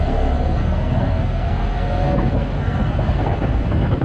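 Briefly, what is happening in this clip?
1929 Ford Model A pickup's four-cylinder engine and drivetrain running down the road, heard from inside the drafty cab as a steady heavy rumble with road and wind noise.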